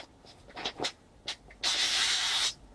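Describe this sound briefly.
A knife freshly stropped on green chromium-oxide compound slicing through a hand-held sheet of magazine paper.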